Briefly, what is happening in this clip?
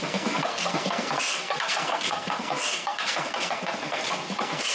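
1910 Crossley hit-and-miss engine running, with a continuous clatter of quick clicks and knocks from its moving parts.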